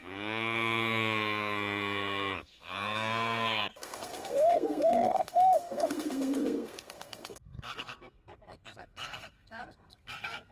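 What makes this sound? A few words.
cow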